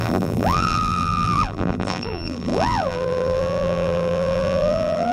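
FPV quadcopter's brushless motors whining: the pitch rises quickly, holds high for about a second and drops off. It then swoops up and down once and settles into a steadier, lower whine that creeps slowly higher.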